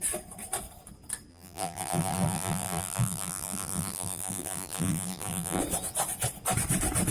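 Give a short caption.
A bottle gourd (lauki) being grated on a fine-holed metal hand grater over a steel plate.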